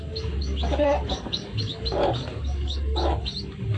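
Chickens calling: a run of quick, high falling peeps, about four or five a second, with three short, lower calls about one, two and three seconds in.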